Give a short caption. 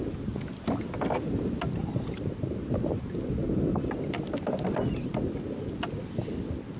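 Wind buffeting the microphone over a steady low rumble, with scattered short clicks and knocks as a just-landed largemouth bass and tackle are handled aboard a kayak.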